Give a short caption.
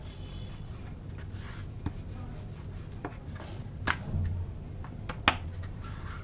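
Wooden rolling pin rolling dough on a wooden board: soft rubbing and light clicks.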